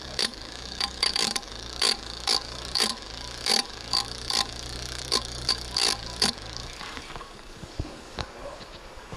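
Small DC motor running smoothly as the load discharging a home-made lead-acid cell: a steady low hum, with sharp, irregular clicks about twice a second. Hum and clicks fade out about six and a half seconds in.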